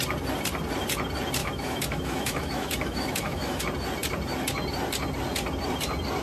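Bubble wrap cutting machine running, a steady mechanical clatter with a sharp click about twice a second as it cycles.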